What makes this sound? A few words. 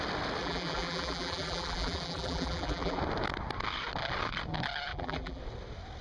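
wind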